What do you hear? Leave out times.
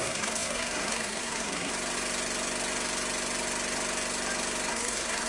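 A sharp click.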